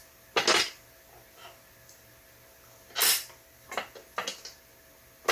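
Scattered sharp clicks and knocks as hands work on a Riccar BL3800 home sewing machine, about six in all, the loudest about three seconds in, over a faint steady hum.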